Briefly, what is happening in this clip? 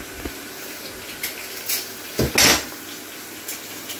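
A few scattered clinks and knocks of kitchen utensils and dishes being handled.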